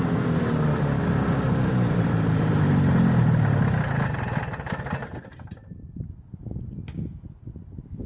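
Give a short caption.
1975 Arctic Cat Cheetah snowmobile's two-stroke engine, on a freshly rebuilt Walbro WF-8 carburettor, idling steadily.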